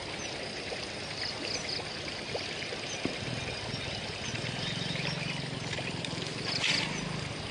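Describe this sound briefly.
A vehicle engine running steadily.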